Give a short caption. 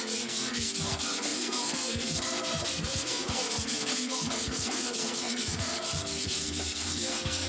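Hand dry-sanding with a Dura-Block sanding block over epoxy primer on a steel engine-bay wheel tub.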